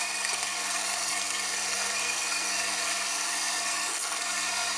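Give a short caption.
Chinese mini lathe running while its tool turns a brass bar to a cone.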